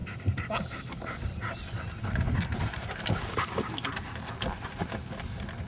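German Shepherd panting, with irregular taps and knocks from its paws on the wooden dog-walk plank.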